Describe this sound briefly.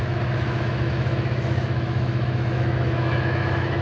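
Loaded coal train's hopper cars rolling past: a steady, loud rumble of steel wheels on the rails.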